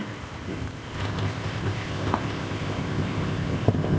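Motorcycle engine running steadily while the bike is ridden, with wind and road noise on the microphone; the engine grows a little louder about a second in.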